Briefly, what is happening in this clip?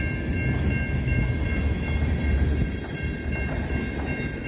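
Freight train cars (covered hoppers and tank cars) rolling past, with a steady low rumble and the clickety-clack of wheels over the rail joints.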